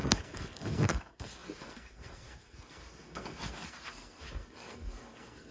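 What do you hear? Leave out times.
Rustling of fabric and handling noise on a hand-held phone, with scattered knocks and soft footsteps as someone moves about.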